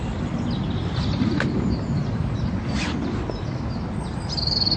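Lakeside ambience: a steady low wind rumble with faint birdsong, including a short high trill near the end, and a couple of light clicks.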